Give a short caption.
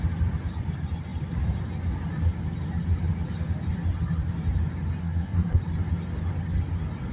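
Road and engine noise of a moving car heard from inside the cabin, a steady low rumble with a few brief hissing swells.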